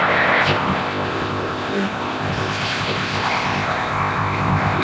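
T-55 tank's V12 diesel engine and tracks running steadily as the tank drives across sandy ground, a low engine drone under an even rumble of noise.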